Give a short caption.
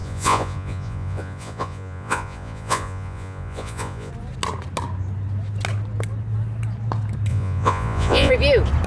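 Pickleball drill: sharp, irregular pops of paddles striking a plastic pickleball.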